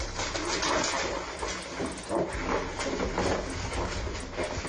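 Wrapping paper and cardboard crinkling, rustling and tearing in irregular bursts as small Yorkshire terriers rip into a wrapped gift box.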